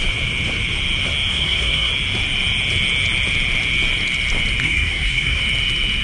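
Steady high-pitched night chorus of insects and frogs in rice paddies, an unbroken trill on two close pitches.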